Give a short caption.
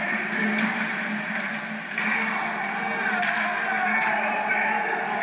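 Ice hockey play heard from beside the net: skates scraping the ice and clicks of sticks and puck over a steady low hum of the rink.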